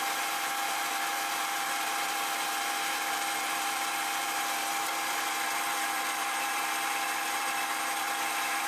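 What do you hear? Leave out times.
Small metal lathe running at a steady speed, with a steady whine of several held tones, while its cutting tool turns down a bone ramrod tip.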